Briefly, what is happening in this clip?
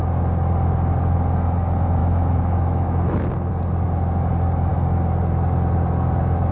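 Cockpit noise of a small single-engine piston airplane in cruise flight: a steady, loud engine and propeller drone with wind noise over the cabin.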